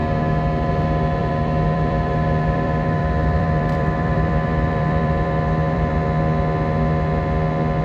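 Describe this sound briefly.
Airbus A320 cabin noise in the climb: the engines' steady drone and rumble with several held whining tones over it, unchanging throughout.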